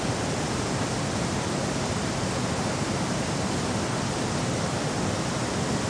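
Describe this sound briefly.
Waterfall pouring through a narrow rock canyon: a steady roar of rushing, foaming water that does not let up.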